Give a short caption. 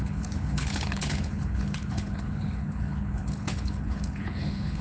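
Clumps of crumbly chalk being squeezed and crushed between the fingers: an irregular scatter of small crunches and crackles over a steady low hum.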